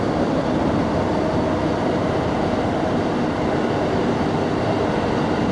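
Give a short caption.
A steady mechanical hum and rumble with a few faint steady tones, like a machine running continuously.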